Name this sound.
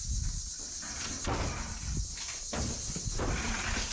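metal cabinet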